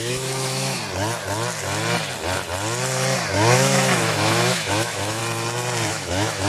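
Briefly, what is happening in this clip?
Husqvarna 535RX two-stroke brush cutter running at high revs while cutting grass.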